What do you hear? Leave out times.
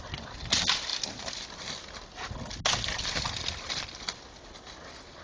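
Dogs jumping and scuffling in dry leaves as they grab and tug at something hanging from a tree branch, with steady rustling and crackling.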